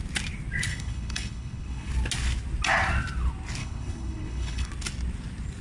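Small sickle hacking and scraping at weeds and soil: a string of irregular sharp ticks and snaps, the loudest about two and a half seconds in, followed by a short falling squeak.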